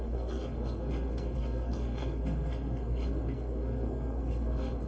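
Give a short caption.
Chewing a mouthful of crisp Caesar salad lettuce: a run of soft crunches and wet clicks.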